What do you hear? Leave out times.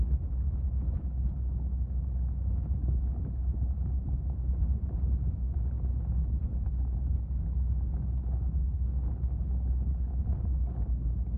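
HMMWV M998's diesel V8 and drivetrain running steadily under way, heard from inside the open, spartan cab.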